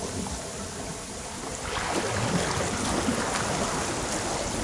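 Wind buffeting the microphone over the wash of surf, a steady rushing noise that grows louder about two seconds in.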